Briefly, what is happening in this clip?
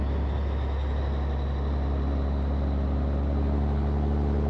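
Caterpillar diesel in a 1984 Peterbilt 362 cabover running hard under load through its exhaust stacks as the truck works up through the gears.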